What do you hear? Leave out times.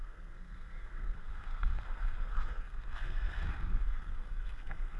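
Shallow surf water sloshing and splashing around a tarpon held alongside a wading angler, with a heavy low rumble of wind and water on a GoPro microphone.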